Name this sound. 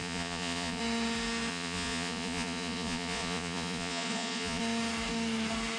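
immersion blender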